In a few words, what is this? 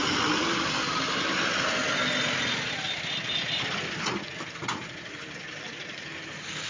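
truck engine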